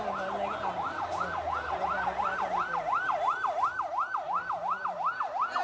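Emergency vehicle siren on a fast yelp, its pitch sweeping up and down about three to four times a second and growing louder.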